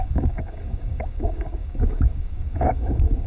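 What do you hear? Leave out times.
Muffled underwater rumble and sloshing of water around a camera held just below the sea surface.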